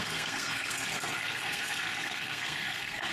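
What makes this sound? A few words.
pouring water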